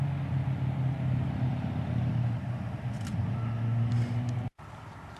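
A steady low engine hum, like a motor vehicle running, that cuts off abruptly about four and a half seconds in, leaving a much quieter background.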